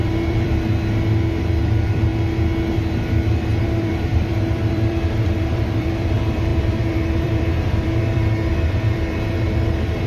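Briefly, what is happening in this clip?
Steady engine drone and low rumble inside a farm machine's cab as it drives across a rough field.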